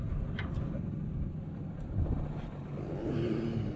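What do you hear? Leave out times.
Boat's outboard motor running steadily, a low continuous drone.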